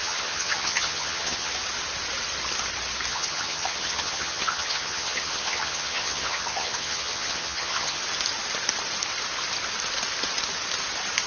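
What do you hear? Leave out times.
Steady rain falling on glazed earthenware onggi jars: a continuous hiss of rain with many small, scattered drop taps on the jar lids and shoulders.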